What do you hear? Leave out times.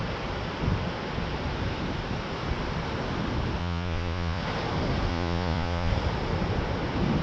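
Ocean surf breaking steadily on a sandy beach, with gusts of wind buffeting the microphone.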